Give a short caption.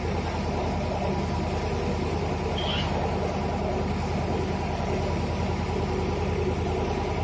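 Boat engine running steadily at low speed, an even hum with no change in pitch.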